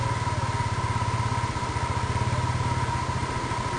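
An engine idling steadily, with a fast, even low throb and a thin steady tone above it.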